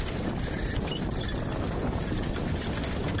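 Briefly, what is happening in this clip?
Off-road vehicle running on a rough dirt track: a loud, steady engine and driving rumble.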